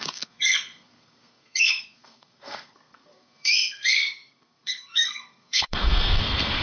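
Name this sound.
puppy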